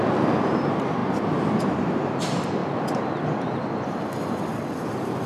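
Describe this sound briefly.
Steady outdoor background rumble, easing off slightly.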